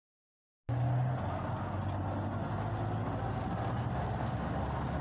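Engine hum and road noise inside a moving city bus, steady throughout. The sound cuts in abruptly about half a second in, after dead silence.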